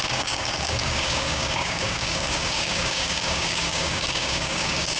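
Scissors snipping open a foil Indomie seasoning sachet, with a few sharp clicks and crinkles in the first second. After that a faint steady low hum with light crackling continues.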